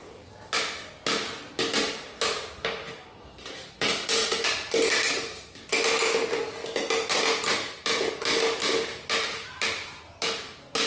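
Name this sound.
spoon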